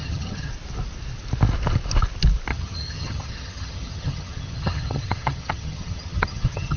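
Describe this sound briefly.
Irregular knocks and clicks from unhooking a smallmouth bass in a landing net with metal forceps and handling the net and fish, with small clusters of louder knocks several times.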